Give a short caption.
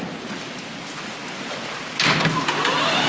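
New York City subway train at a platform: a brief squeal as it comes to a stop, a low hum.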